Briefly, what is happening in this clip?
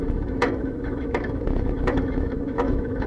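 Bicycle ride heard through an action camera's sealed waterproof case mounted on the bike: a steady muffled rumble with frequent irregular sharp clacks and knocks as bumps and rattles carry through the bike frame into the case.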